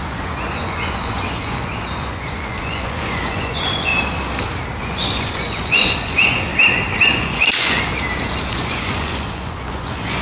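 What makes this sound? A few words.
birds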